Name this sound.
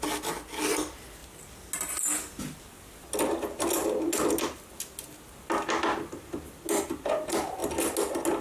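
hand saw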